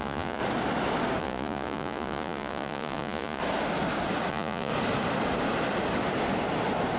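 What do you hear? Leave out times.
Ocean surf breaking and washing on a beach: a steady rush of water that swells several times as waves come in.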